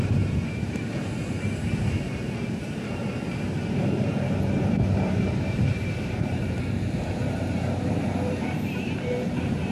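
Turboprop airliner flying overhead, its engines and propellers making a steady drone.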